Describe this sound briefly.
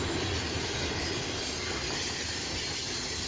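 Freight cars of a passing train (covered hoppers, a tank car, a boxcar) rolling by: the steady noise of steel wheels on the rails.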